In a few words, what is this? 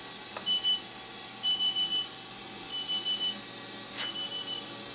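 CNC lathe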